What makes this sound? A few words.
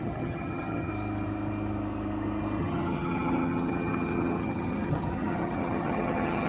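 vehicle engine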